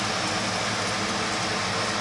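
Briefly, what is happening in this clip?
Batter-coated cauliflower frying in oil in a pan: a steady sizzle with scattered small crackles. Under it runs a steady fan-like hum, likely the range hood.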